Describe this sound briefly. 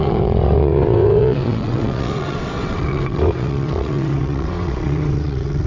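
Small dirt bike engine running loud under way.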